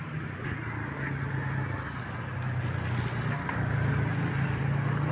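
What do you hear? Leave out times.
A motor vehicle's engine running steadily.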